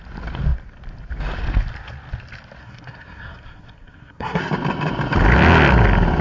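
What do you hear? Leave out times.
Dirt bike engine: a few sharp knocks and clatter.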